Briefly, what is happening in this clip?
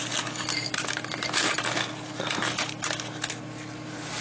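Hands rustling through tissue paper and packaging in a craft kit.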